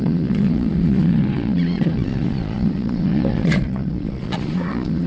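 A steady low engine hum, with two sharp knocks about two seconds and three and a half seconds in, the second louder.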